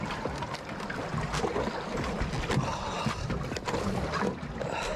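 Wind and water noise around a small fishing boat, with scattered knocks and clatter from handling on board.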